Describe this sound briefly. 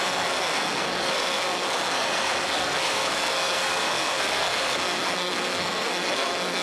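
Electric motor and propeller of a radio-controlled model plane running steadily in flight, a steady whine over rushing air noise, picked up by a camera mounted on the plane.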